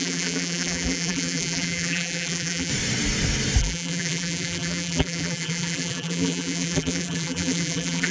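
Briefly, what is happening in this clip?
Steady loud rush of air through a hyperbaric chamber's vents as the chamber is decompressed, the cabin fogging as the pressure drops.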